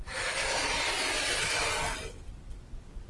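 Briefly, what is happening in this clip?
Rotary cutter blade rolling through layers of cotton fabric along a quilting ruler's edge on a cutting mat.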